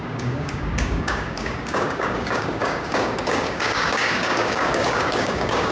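A group of people clapping: scattered claps that fill out into steady applause about one and a half seconds in, then ease off near the end.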